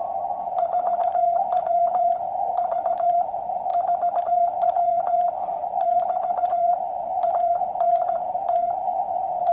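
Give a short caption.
Morse code sidetone from a QRP Labs QCX transceiver: a single tone of about 700 Hz keyed in dots and dashes from an iambic paddle, over hiss from the receiver's narrow CW filter. The message thanks the other station and describes the rig: QCX at 4 W into an end-fed antenna. Faint clicks run through it.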